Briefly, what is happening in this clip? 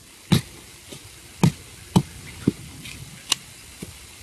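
A hatchet chopping a thin wooden stick on the ground: sharp, separate blows in irregular runs.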